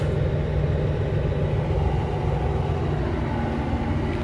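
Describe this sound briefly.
Mobile crane's diesel engine running steadily at idle.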